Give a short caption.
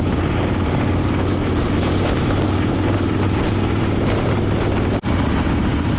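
Harley-Davidson Fat Boy's V-twin engine running steadily while riding along, with wind rushing over the microphone.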